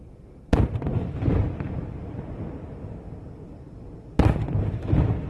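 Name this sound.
fireworks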